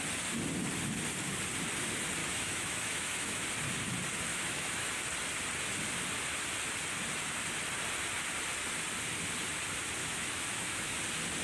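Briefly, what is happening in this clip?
Steady rain with thunder.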